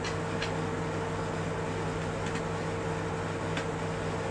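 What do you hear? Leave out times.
A steady background hum, with a few faint clicks and taps of a screwdriver and wire being handled on a plastic switch plate.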